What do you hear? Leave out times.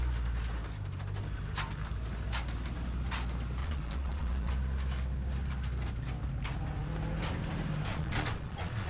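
Td5 five-cylinder turbo diesel engine of a Series 1 Land Rover running under load off-road, revving up and down in surges.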